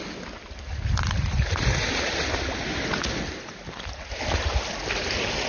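Wind gusting on the microphone over small waves lapping at the shore, with scattered crunches and clicks of footsteps on stones and dry reed debris.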